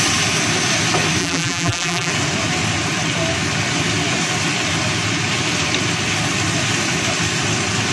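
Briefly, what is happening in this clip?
Steady hiss of fish, chillies and green tomatoes cooking in a wok over a lit gas burner, with a few sharp taps of the spatula against the pan.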